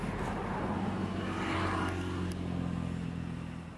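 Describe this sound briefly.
Motor vehicles passing on a nearby road.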